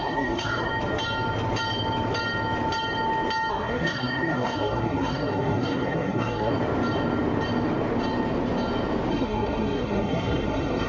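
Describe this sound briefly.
Diesel passenger train pulling into the station.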